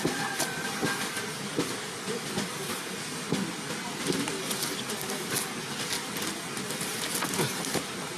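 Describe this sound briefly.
Nylon cast net and grass being handled as fish are picked out of the mesh: scattered soft rustles and small clicks.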